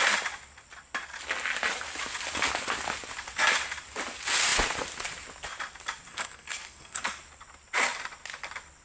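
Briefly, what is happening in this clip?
Irregular sharp cracks and snaps of an egrek, a long-poled harvesting sickle, cutting into oil palm fronds and fruit-bunch stalks, with crackling leaves.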